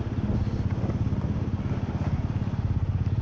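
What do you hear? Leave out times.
Enduro motorcycle engine running at low revs with a fast, even pulsing.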